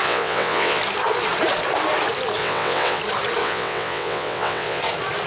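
Shallow floodwater on a paved street splashing and sloshing under wading feet, a steady run of small splashes.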